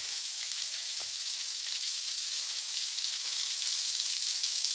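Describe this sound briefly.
Thin streams and spray of a small waterfall falling and pattering onto a mossy rock face.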